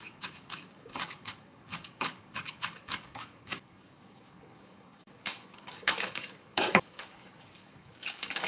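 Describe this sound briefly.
Chef's knife chopping green onions on a wooden cutting board.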